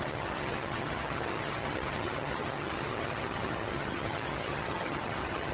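Steady rushing noise of running water, like a mountain stream.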